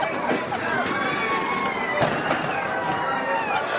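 Indistinct voices of a crowd of riders and onlookers, several calls and shouts overlapping without clear words.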